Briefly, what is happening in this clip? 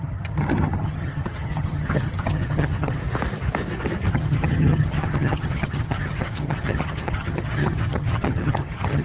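Running footsteps on a rubberized running track, a quick, even rhythm of foot strikes, over a low rumble.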